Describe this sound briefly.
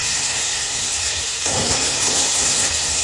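Diced potatoes and broccoli frying in oil in a metal kadhai, sizzling steadily while a spatula stirs and scrapes against the pan.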